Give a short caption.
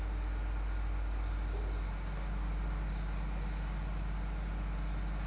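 Hydraulic excavator's diesel engine running steadily.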